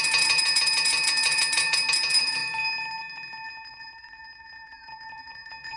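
A toy gong sample played through Omnisphere 2's granular oscillator: a shimmering, bell-like metallic ring of several steady tones with a fast fluttering grain texture. It fades away about three seconds in and swells back near the end as the grain position is moved.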